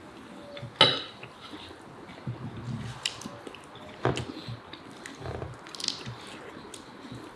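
A person eating chicken and rice: chewing and biting at the meat, with scattered light clicks of a spoon against a plate, the sharpest about half a second in.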